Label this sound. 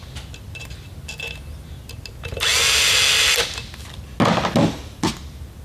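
electric screwdriver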